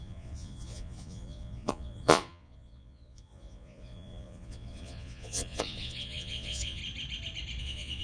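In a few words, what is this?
hammer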